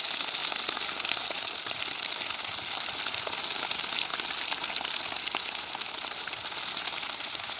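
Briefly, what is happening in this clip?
Water from a 2 HP eight-stage V4 submersible pump pouring steadily out of a 2-inch delivery pipe and splashing onto the ground.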